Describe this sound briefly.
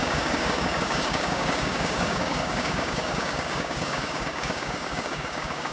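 15HP Kirloskar single-cylinder diesel engine running down. Its firing beats slow and grow steadily quieter, as when the engine is being stopped.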